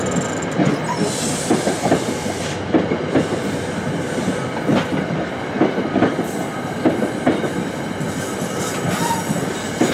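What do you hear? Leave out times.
NJ Transit commuter train's bi-level passenger cars rolling past close by, wheels clicking and clattering over the rail joints with occasional high-pitched wheel squeal.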